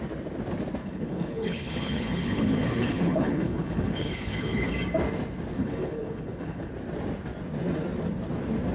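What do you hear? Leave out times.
New York City subway train rolling slowly through yard switches: a steady low rumble of wheels on rail with light clicks over the rail joints.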